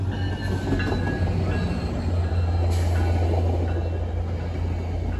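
Caltrain diesel locomotive and its gallery cars passing close: a steady low engine hum, strongest from about halfway in, over the rumble and rattle of wheels on the rails, with faint high squeal tones and one sharp click about two and a half seconds in.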